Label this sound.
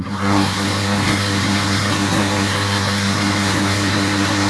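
belt grinder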